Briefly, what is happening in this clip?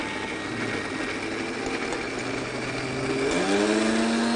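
Electric countertop blender running.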